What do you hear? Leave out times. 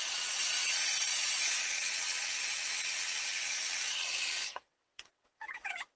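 Babyliss Big Hair rotating hot-air brush blowing.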